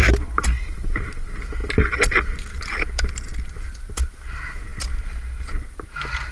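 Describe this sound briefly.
Ice tools striking and chopping into soft, wet, snow-covered ice, a run of irregular sharp knocks.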